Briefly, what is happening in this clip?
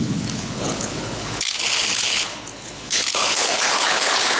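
Applause from the people in the room, a dense crackle of many hands clapping.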